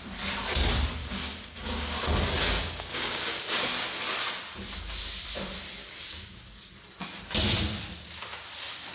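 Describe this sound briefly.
Aluminium-framed kitchen cabinet doors being worked by hand: scraping and rubbing in their frames.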